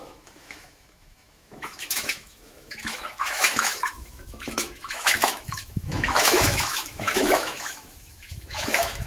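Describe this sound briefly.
People in wellington boots wading through water in a flooded mine passage, sloshing and splashing with each step.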